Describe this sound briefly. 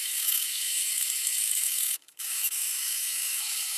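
Cordless drill driving a 63 mm hole saw through the sheet-metal firewall. It cuts in a few short bursts.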